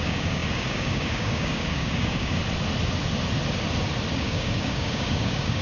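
Makalia Falls, swollen with rainy-season water, pouring down a rock face into its pool: a steady, unbroken rushing of falling water.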